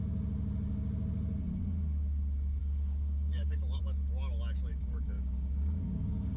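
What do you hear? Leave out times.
Cammed 5.3 L LS V8 with a BTR Stage 4 truck cam, heard from inside the cab while the truck drives. Its deep drone steps up and down in pitch several times as the revs change.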